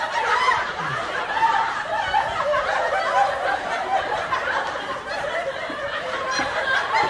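Laugh track: many voices chuckling and laughing at once, continuously.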